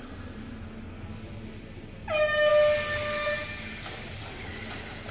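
A horn sounds one loud, steady note for about a second and a half, starting about two seconds in, over steady background noise with a faint low hum.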